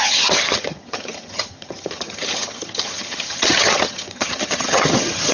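Clear plastic shrink-wrap film being peeled off a cardboard vinyl LP sleeve and crumpled, crinkling and crackling in bursts, with louder crinkles about three and a half and four and a half seconds in.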